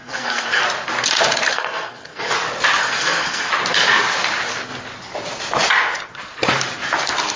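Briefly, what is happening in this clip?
Backgammon dice and checkers clacking on the board: a scatter of sharp clicks and knocks as the dice are thrown and the pieces moved.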